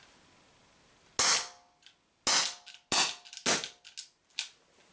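Umarex HDP50 .50-calibre CO2 pistol firing four sharp pops, about half a second to a second apart, then two weaker pops as the gas gives out. The pistol is running out of CO2.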